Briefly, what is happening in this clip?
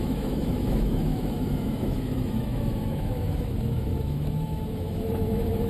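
1989 BMW 325i's M20B25 inline-six with a Spec E30 exhaust, heard inside the stripped-out cabin, driven at low speed with the revs rising and dropping several times as it pulls away.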